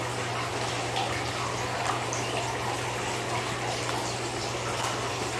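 Steady background hiss with a low hum, and a few faint soft taps, about one and a half and four and a half seconds in, as oracle cards are laid down on a bamboo mat.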